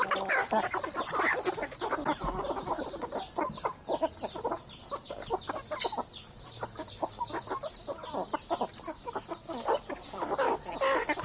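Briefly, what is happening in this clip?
A flock of chickens clucking steadily as they feed.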